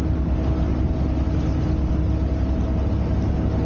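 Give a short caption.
Motorboat engine running steadily under way, a low drone mixed with rushing water and wind on the microphone.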